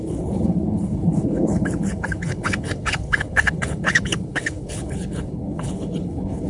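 Knife cutting into the soft, young cap of a resinous polypore (Ischnoderma resinosum) at its base on the log: a quick run of short squeaks and clicks as the blade works through the rubbery flesh, thickest from about a half to four and a half seconds in.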